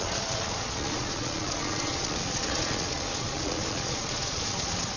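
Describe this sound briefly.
Steady sizzling on a hot teppanyaki iron griddle, where a sealed bag of garlic in oil is heating and bubbling.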